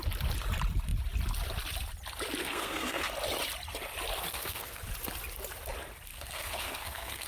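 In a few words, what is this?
water splashing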